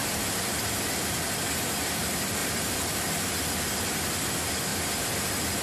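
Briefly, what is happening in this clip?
Large diesel generator set running at constant speed: a loud, unbroken engine drone with a steady low hum.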